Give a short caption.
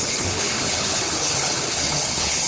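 Steady hiss of a compressed-air paint spray gun.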